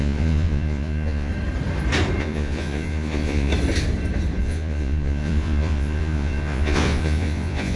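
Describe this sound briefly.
Freight train of covered hopper cars rolling past close by: a steady loud rumble with wheel clatter over the rail joints and a few sharper clanks.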